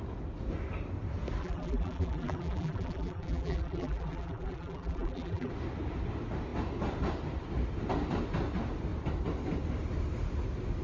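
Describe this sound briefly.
Bombardier-built R62A subway car accelerating out of a station, heard from inside.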